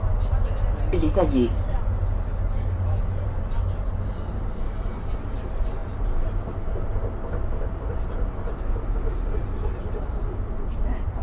Agn s at work Les Taillés RadioFreeRobots